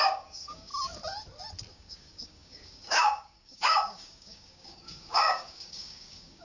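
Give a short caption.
Dogs barking.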